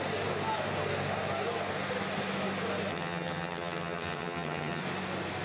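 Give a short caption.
Massey Ferguson 7490 tractor's diesel engine running at a steady, even speed as the tractor moves slowly along the pulling track, with background voices.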